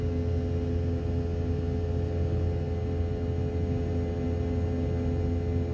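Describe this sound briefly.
Cabin noise of a Boeing 717 in its climb after takeoff: the steady drone of its rear-mounted Rolls-Royce BR715 turbofans, a deep hum with several constant tones over a steady rush of air.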